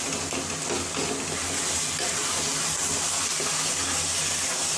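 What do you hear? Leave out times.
Thick jujube pickle mixture sizzling in a pan while a wooden spatula stirs it, with scattered scrapes and taps of the spatula against the pan over a steady hiss.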